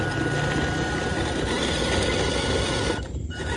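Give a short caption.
Small 180-size electric motor and stock plastic gearbox of a WPL RC rock crawler whirring as it drives.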